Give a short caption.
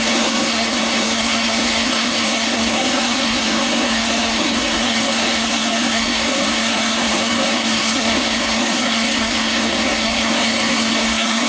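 KitchenAid bowl-lift stand mixer running steadily on high speed, its wire whisk beating egg whites and sugar into a stiff meringue: a constant motor hum with a steady whine.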